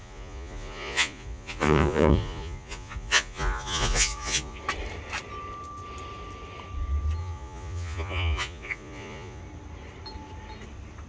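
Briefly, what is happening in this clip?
Handling sounds of a ute's driver door being opened.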